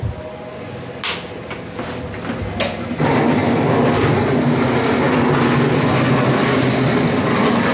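Model railway locomotive running on the layout's track: motor hum and wheels rattling on the rails, coming in suddenly about two and a half seconds in after a couple of sharp clicks.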